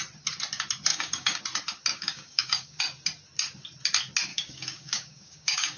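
Metal spoon scraping and clinking against a small glass bowl as ketchup is scooped out into a larger glass bowl: an irregular run of quick, sharp clicks, several a second.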